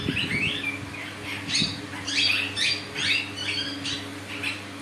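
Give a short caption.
Alexandrine parakeets chirping.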